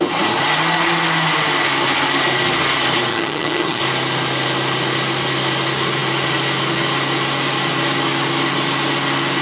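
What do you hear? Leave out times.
Electric countertop blender running as it blends banana and avocado with milk into a smoothie.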